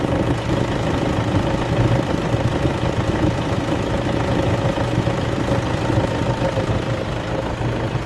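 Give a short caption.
Toyota D-4D common-rail diesel engine idling steadily.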